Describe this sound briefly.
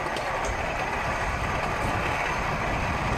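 Pedal-powered rail cycle rolling along railway track: a steady clatter and rattle of its wheels on the rails and its metal frame.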